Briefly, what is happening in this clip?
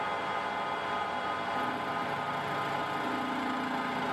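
Metal lathe running at about 850 RPM, a steady machine whine.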